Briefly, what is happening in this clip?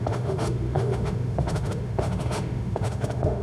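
Soft pastel stick scratching across paper in short strokes, with small taps.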